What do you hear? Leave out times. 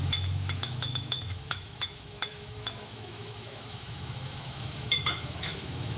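Onions, tomatoes and powdered spices frying in oil in a metal pot, stirred with a spatula that knocks and scrapes against the pot.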